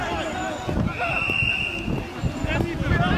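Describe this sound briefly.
Rugby players and touchline spectators shouting across the pitch.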